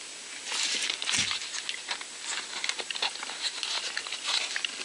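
Plastic housing of an electric drill being pressed and fitted back together by hand: a run of small plastic clicks, taps and scrapes, with one sharper knock about one and a half seconds in.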